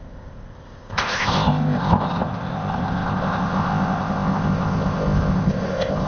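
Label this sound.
car engine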